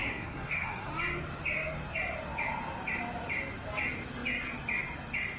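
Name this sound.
bulbul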